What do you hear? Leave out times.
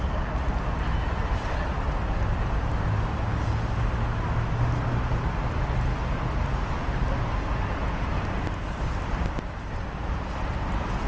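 Steady city ambience: a low rumble of distant traffic under a hiss of rain, with scattered faint ticks.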